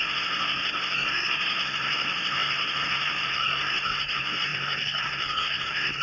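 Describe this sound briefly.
Dense night chorus of small frogs, banded bullfrogs and crickets, a steady unbroken mass of calling and chirping.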